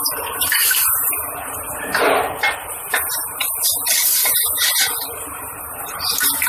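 Slotted wooden spatula stirring mutton and potatoes in a watery curry in an aluminium pot, knocking and scraping against the pot's sides at irregular moments.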